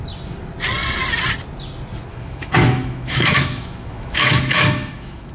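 Tool and part noises from rear brake rotor work: a short rasping whir about half a second in, then four loud, sharp clanks.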